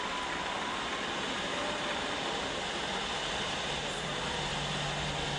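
Audience cheering and applauding in a steady wash of noise.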